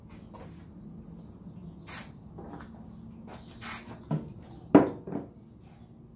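Two short hisses from an aerosol can of spray adhesive, about two and four seconds in, followed by a few sharp knocks on the plywood board, the loudest about five seconds in.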